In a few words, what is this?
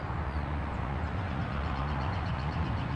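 vehicle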